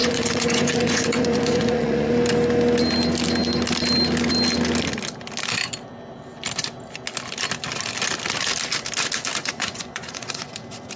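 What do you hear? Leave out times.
Foil-lined snack pouch crinkling and rustling as it is handled and a khakhra is pulled out.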